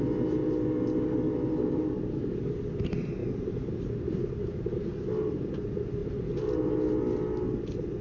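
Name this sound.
train horn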